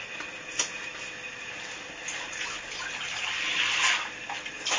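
Milk pouring from a carton into a large stainless steel pot, a splashing stream that builds from about two seconds in and grows louder. A single sharp click comes about a second in.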